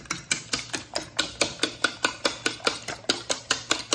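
A fork beating eggs in a bowl, its tines tapping the bowl's side in a quick, even rhythm of about five taps a second as the yolks and whites are mixed.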